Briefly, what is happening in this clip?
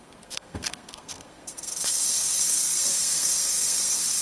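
Western diamondback rattlesnake rattling its tail: a steady, high, hissing buzz.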